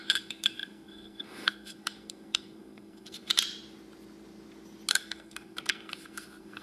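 Steel parts of a Tokarev pistol clicking and scraping as they are fitted by hand: the hammer assembly pressed into the frame, then the slide worked onto the frame. Clusters of sharp metallic clicks, with a brief scrape about three and a half seconds in.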